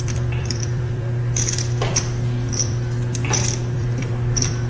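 Poker chips clicking against each other as a player fingers and shuffles his chip stack: irregular light clicks over a steady low hum.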